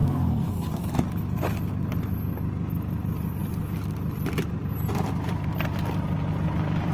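Nissan Navara pickup's engine running steadily at low revs as the truck crawls over a log bridge. A few sharp clicks and knocks are heard along the way.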